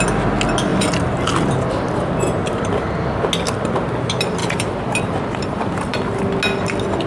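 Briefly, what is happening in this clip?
People eating fried chicken: chewing.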